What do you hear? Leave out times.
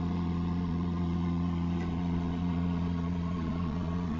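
Vermeer S650TX mini skid steer's engine running at a steady speed while its loader arms work the attached brush cutter.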